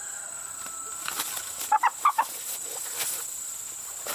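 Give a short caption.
Chicken clucking in short bursts of rapid clucks, several times.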